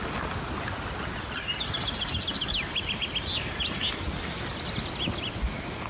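A small songbird singing one quick run of short, high, clear notes lasting about four seconds, over a steady outdoor hiss.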